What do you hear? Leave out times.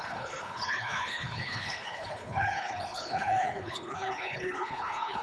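Basketball dribbled on a hardwood gym floor, repeated low bounces carrying in a large hall, over steady crowd voices and shouts.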